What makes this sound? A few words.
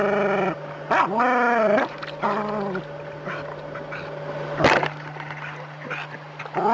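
dog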